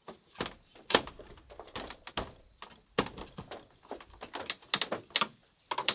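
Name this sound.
knocking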